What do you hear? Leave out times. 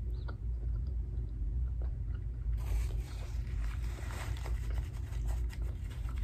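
Close-miked chewing of a crispy hand-breaded chicken and waffle sandwich.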